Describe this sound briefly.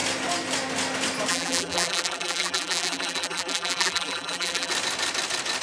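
Welt-stitching machine sewing yellow thread into a Dr. Martens boot, its needle running in a rapid, even clatter.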